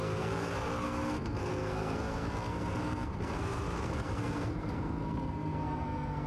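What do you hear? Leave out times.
Stock exhaust of a 2023 Indian FTR Sport's V-twin engine under acceleration.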